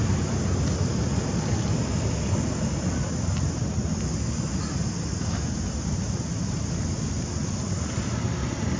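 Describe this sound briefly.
Steady outdoor background noise: a low rumble with a constant high hiss above it, and no distinct events.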